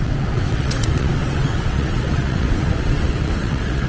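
Steady rumble of passing street traffic, mostly motorbikes and cars, with a couple of short clicks about a second in.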